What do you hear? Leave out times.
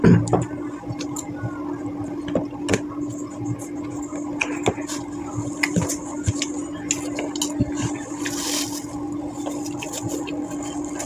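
Eating and drinking at a table: scattered clinks and knocks of a ceramic mug and a spoon against dishes.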